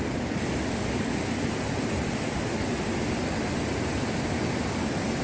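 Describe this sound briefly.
A waterfall in monsoon flood: a muddy, swollen river pouring over rock ledges in a steady, loud rush of water.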